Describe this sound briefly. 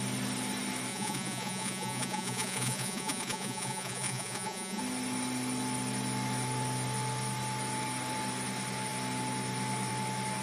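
Machinery of a vacuum-process (V-process) casting line running.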